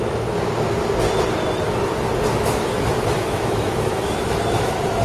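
Electric commuter train noise at a station platform: a steady rumble and hum with a few brief, faint high-pitched squeals.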